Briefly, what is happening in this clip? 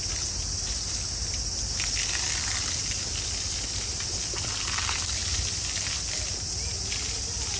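Water from a hose spraying onto an elephant: a steady hiss of spray with splashing.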